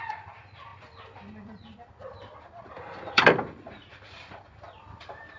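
Chickens clucking, with many short falling chirps, and one loud short squawk or bang about three and a half seconds in.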